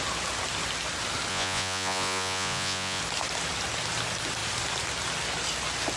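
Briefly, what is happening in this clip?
Steady rain falling, with scattered drops ticking close by.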